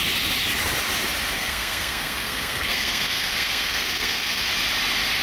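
Water cascading down the steps of a stepped fountain: a steady rushing hiss that grows brighter about two and a half seconds in.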